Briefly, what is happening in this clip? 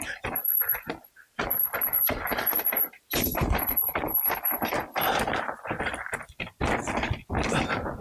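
Electric mountain bike rattling and knocking as it rolls over rough dirt trail, in uneven bursts of clatter with brief lulls.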